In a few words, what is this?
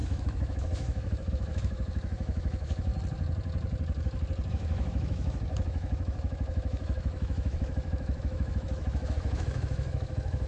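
motorcycle engine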